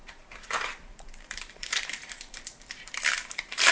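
Crinkling and tearing of a trading-card pack wrapper as it is handled and ripped open, in a run of short rustling bursts that grow louder toward the end.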